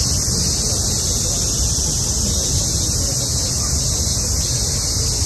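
Summer cicada chorus: a loud, steady high-pitched drone with no breaks, with faint voices of people underneath.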